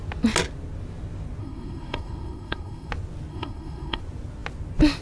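A door clicks shut about half a second in, then footsteps tap across a hard floor, six light steps, followed by a heavier thump near the end.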